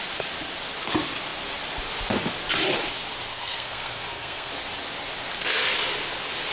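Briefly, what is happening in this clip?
Over a steady hiss, a few short knocks and rattles as dry fish-feed pellets are poured into plastic bowls.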